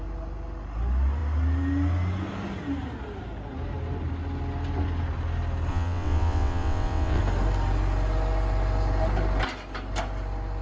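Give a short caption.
Side-loader garbage truck's diesel engine running and revving as its automated arm lifts a wheelie bin, tips it into the body and lowers it again.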